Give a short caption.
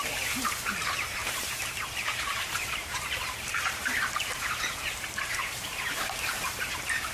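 A large flock of Cobb 500 broiler chickens calling: a dense chatter of short chirps and clucks over a steady low hum.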